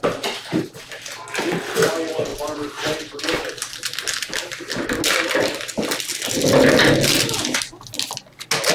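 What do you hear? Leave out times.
A person talking.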